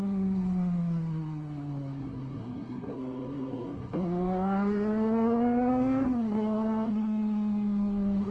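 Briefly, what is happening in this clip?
Benelli 600i inline-four engine through dual SC Project slip-on exhausts, pulling hard through the gears.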